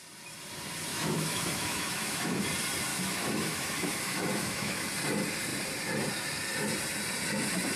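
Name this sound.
steam locomotive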